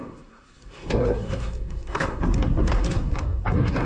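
Hinged wooden wall opener in a barn being opened by hand: a run of wooden knocks, thuds and clatter starting about a second in.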